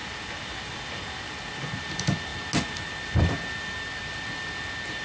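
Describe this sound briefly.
K'nex plastic rods and connectors snapping together: a few sharp clicks.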